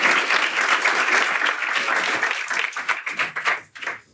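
Audience applauding, the dense clapping thinning to a few scattered claps and stopping about four seconds in.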